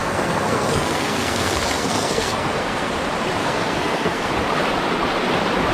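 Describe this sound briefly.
Whitewater river rapids rushing around a kayak, a steady loud rush of water with wind buffeting the microphone.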